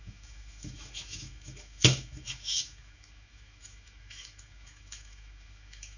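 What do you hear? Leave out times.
Small metal and plastic parts of a Nokia N93 phone clicking as they are handled and fitted together.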